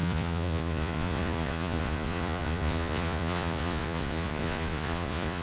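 Freight train of autorack cars rolling past on the rails: a steady rumble of wheels and cars with faint clicks, easing off as the last car draws away.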